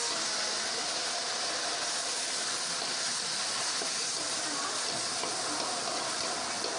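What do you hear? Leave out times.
Steady hiss of meat and vegetables in sauce sizzling in a steel wok, with a metal ladle stirring and now and then clinking against the pan.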